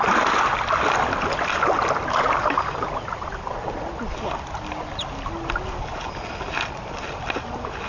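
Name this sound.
stream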